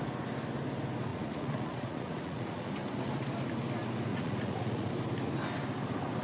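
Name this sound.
engine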